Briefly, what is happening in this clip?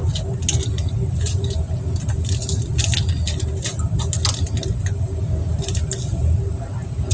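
Irregular light clicks and taps of food containers and utensils being handled on a table, over a low steady room hum.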